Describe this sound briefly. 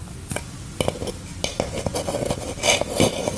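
Long fingernails tapping and scratching on a small wooden box, close to the microphone.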